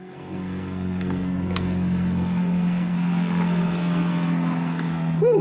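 A steady low hum with a hiss over it fades in at the start and holds evenly. Near the end a man shouts "woo!"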